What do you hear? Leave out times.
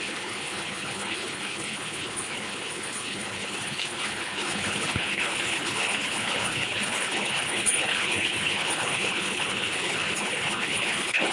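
Chopped onions and tomatoes sizzling in oil in a metal kadai, with a metal spatula scraping and clinking against the pan.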